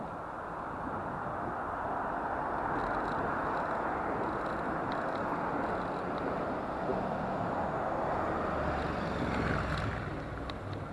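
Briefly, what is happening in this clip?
Wind rushing over a bike-mounted action camera while cycling along a city road, with motor traffic.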